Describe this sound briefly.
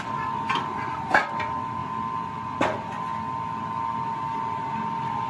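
Steel molding flasks of a sand-casting mold knocking.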